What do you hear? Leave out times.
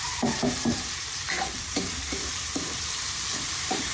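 Food sizzling steadily in a hot metal wok as it is stir-fried.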